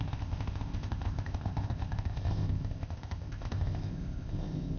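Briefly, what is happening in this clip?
Hot rod roadster's engine running with a deep low rumble as the car pulls away slowly.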